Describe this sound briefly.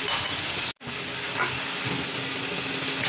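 Chicken curry sizzling in an aluminium pot as it fries in the oil it has released.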